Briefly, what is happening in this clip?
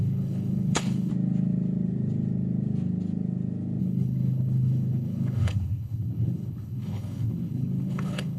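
Wooden blocks and boards knocking and scraping as they are handled on a workbench, in short clattering bursts.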